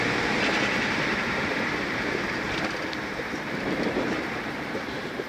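Rally car cabin noise on a straight: steady road, tyre and wind rumble with no clear engine note, slowly getting quieter.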